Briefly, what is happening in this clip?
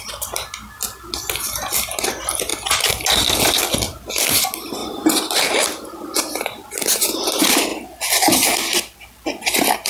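Plastic packaging of a Clorox shower curtain liner crinkling and crackling irregularly as it is handled and turned over in the hand.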